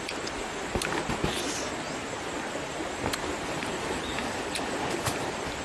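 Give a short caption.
Steady outdoor hiss with scattered sharp clicks and smacks from a mangosteen being eaten and its thick purple rind being pried apart by hand.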